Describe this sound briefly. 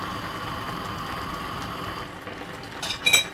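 Stew boiling in a glass pot on a gas burner.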